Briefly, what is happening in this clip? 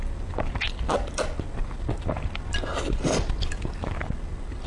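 Close-miked eating of glass noodles in spicy sour broth: chewing with wet mouth clicks and smacks, broken by several long, loud slurps of noodles.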